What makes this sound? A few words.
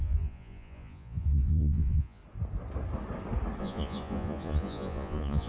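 bird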